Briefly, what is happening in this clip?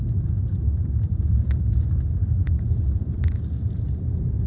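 In-cabin driving noise of a 2003 BMW 318i (E46) four-cylinder under way: a steady low rumble of engine and tyres on the road, with a few faint scattered clicks.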